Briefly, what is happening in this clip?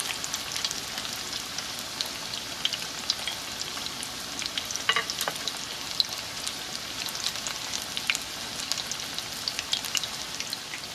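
Hot oil sizzling steadily around breaded potato cakes shallow-frying in a cast-iron skillet, with a constant fine crackle of small pops.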